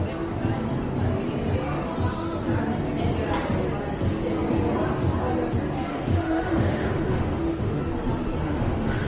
Magasin. Recorded during the workshop Urban/Sound/Interfaces